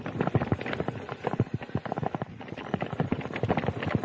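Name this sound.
mountain bike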